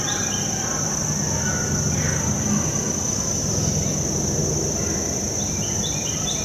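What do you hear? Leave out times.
Steady high-pitched insect chorus, a continuous buzzing trill, over a low background rumble, with short clusters of chirping calls now and then.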